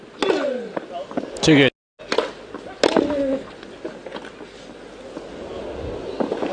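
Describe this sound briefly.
Tennis rally on a grass court.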